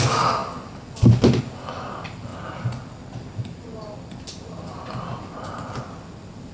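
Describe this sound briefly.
Plastic rig box shifted across a tabletop.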